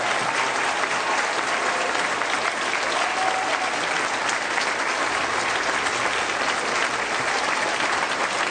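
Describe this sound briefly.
A large crowd gives a standing ovation, with dense, steady applause.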